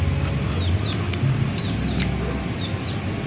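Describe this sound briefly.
Small birds chirping in the background.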